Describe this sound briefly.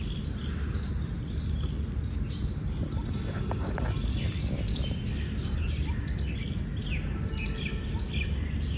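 Small birds chirping and twittering continuously over a steady low outdoor rumble.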